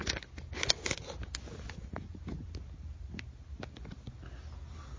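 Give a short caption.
Handling noise from a phone camera being swung round and steadied.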